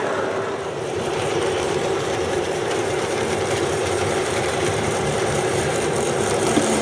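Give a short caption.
Model trains running on a layout.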